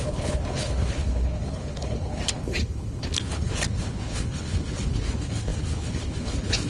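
Spinning rod and reel being worked during a popper retrieve, giving many small clicks and rubbing sounds over a steady low rumble of wind on the microphone. A faint steady hum stops about two and a half seconds in.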